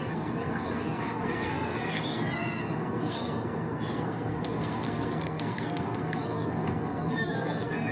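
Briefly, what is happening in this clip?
Steady low drone of a large ship's engines, with birds calling over it.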